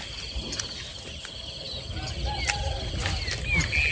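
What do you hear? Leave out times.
Insects trilling steadily in a rapid, pulsing buzz, with a few short bird chirps.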